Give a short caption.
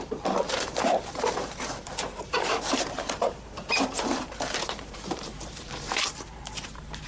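Papers rustling and being shuffled as they are searched through at a desk, with scattered knocks and clicks of things being handled.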